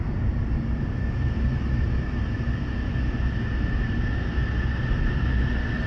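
JR West 683-series electric limited express train pulling away from the platform: a steady low rumble under a high, steady electric whine from the traction equipment. Near the end a lower tone begins to rise in pitch as the train gathers speed.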